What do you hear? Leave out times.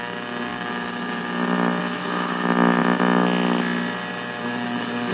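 Vintage Zenith tube radio's speaker giving a steady electrical buzz while its dial is tuned between stations.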